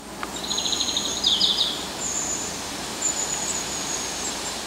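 Outdoor woodland ambience fading in: a steady hiss with small birds calling, thin high whistles throughout and a fast chirring trill from about half a second to two seconds in.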